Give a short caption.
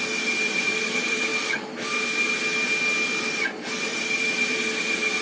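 Epson wide-format inkjet printer printing onto vinyl.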